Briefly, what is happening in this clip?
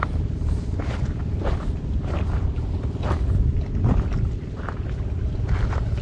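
Wind on the microphone of a body-worn camera, a steady low rumble, with a few faint clicks scattered through it.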